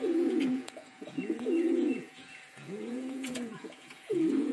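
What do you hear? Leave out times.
Siraji pigeon cooing over and over.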